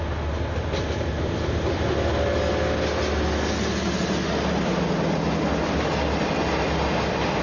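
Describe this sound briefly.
A DE10 diesel-hydraulic locomotive approaches with its engine running, growing steadily louder.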